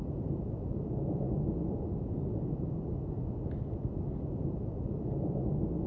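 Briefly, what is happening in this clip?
Infrasound recording from the Ravne tunnels, an original signal of about 7 Hz shifted two octaves up to about 28 Hz and played as a loop.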